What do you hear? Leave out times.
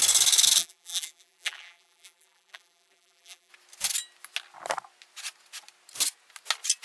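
Hand tools and metal parts being worked on a Briggs & Stratton I/C Series small engine during disassembly: scattered clicks and knocks.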